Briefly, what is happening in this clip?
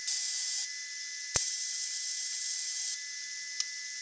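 MIG welder (Hobart Handler 190) laying a series of short welds on steel.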